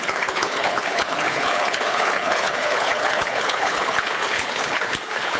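Audience applauding: many hands clapping steadily in a large hall.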